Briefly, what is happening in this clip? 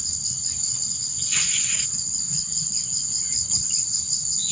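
Insects shrilling steadily at a high pitch, with no break.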